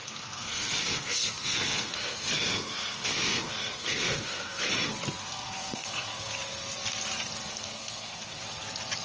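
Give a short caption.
Metal spoon stirring and scraping chopped onions in a metal pan, with repeated clinks against the pan, over a faint sizzle of the onions sautéing on a wood fire.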